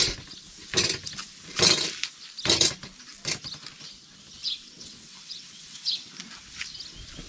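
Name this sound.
spatula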